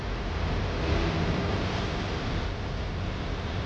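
Steady whirring hiss of the International Space Station's cabin ventilation fans and equipment, continuous and even, slightly louder for a couple of seconds about a second in.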